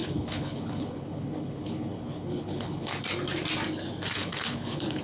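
A small folded paper slip being unfolded by hand: faint paper rustling with a few short crinkles, most of them about three to four and a half seconds in.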